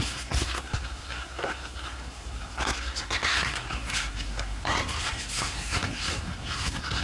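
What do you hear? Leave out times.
Glossy photobook pages being handled and turned by hand: irregular papery swishes, slides and soft clicks.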